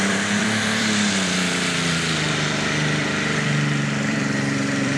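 Super stock pulling tractor's turbocharged diesel engine running at the starting line, its pitch sagging slowly lower over several seconds.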